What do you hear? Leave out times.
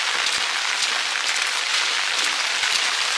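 Steady rain falling, a dense even hiss.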